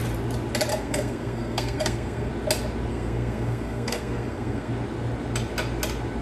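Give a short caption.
Scattered light metallic clicks and clinks of a hand tool and small parts being worked at the timing gear train of a Caterpillar 3176 diesel engine, over a steady low hum.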